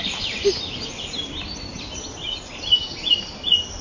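Birds chirping over faint outdoor background noise: a series of short, high chirps, with three louder ones close together near the end.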